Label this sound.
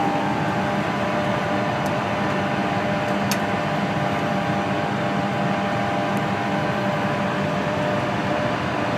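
laminar flow cabinet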